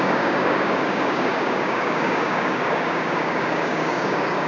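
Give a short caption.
City traffic: steady tyre and road noise from cars driving along a busy street.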